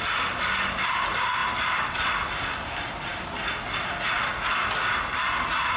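A spatula scraping and stirring food in a frying pan, in quick even strokes about two to three a second, easing off for a moment midway.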